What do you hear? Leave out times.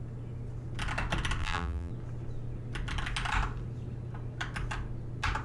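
Computer keyboard typing: five quick runs of keystroke clicks with short pauses between them, as a terminal command is typed in.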